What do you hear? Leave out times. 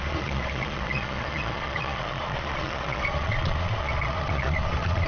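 A 1/14 Tamiya Grand Hauler RC truck with trailer rolling over wet grass and onto wet pavement, heard from on the trailer.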